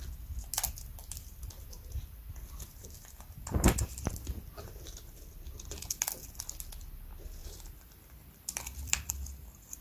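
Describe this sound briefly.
African grey parrot cracking sunflower seeds and other seed mix with its beak: irregular sharp cracks and crunches.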